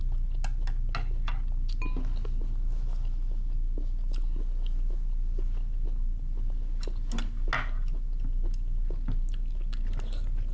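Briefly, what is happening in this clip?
Close-up chewing and biting of steamed squid and salad, with scattered crunches and clicks.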